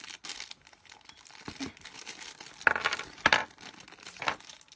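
Crinkling plastic blind-bag wrapping being handled, in short rustles with the loudest ones from about three seconds in.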